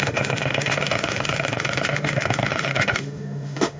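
A spoon stirring a drink in a stainless steel mug, clinking rapidly against the metal sides, stopping a little after three seconds, then one sharp tap near the end. A steady low hum runs underneath.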